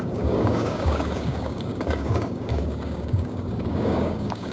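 Dump truck engine running with its bed raised as a load of gravel tips out of the back, stones rattling and clattering onto the road.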